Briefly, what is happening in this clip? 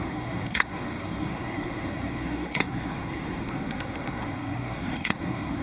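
Computer mouse clicks.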